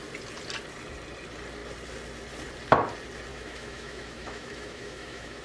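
Spiced chicken pieces sizzling in olive oil and smen in a pot on the stove, with half a glass of water just poured in. A few small clicks in the first second and a single sharp knock about three seconds in.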